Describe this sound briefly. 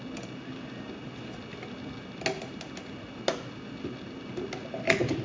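Small metal clicks and scrapes of a home-made skeleton key and tension tool working inside a Sargent & Greenleaf mailbox lever lock.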